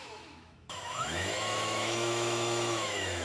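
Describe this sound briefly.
895 DC motor running a saw blade arbor and drill chuck through a toothed timing belt: a whine that rises as it spins up, holds speed.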